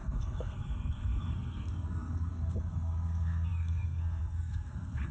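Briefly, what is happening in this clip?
Steady low outdoor rumble with a few faint thuds.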